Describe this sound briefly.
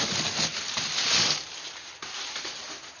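Cardboard boxes being shifted and rummaged through close to the microphone.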